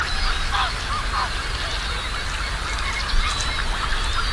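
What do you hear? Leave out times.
A large flock of geese calling, with many overlapping honks near and far and no pause. Some louder single honks stand out above a dense background of distant calls.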